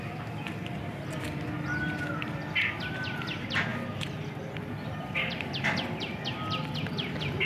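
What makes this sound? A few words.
bird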